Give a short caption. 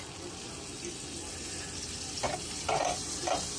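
Cuban sandwich sizzling in a closed electric contact grill: a steady hiss that slowly grows louder.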